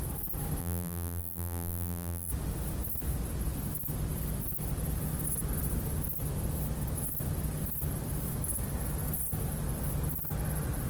By night, a very soft ambience with criquets and owl on the Seine river bank.
France, 18 September, 21:50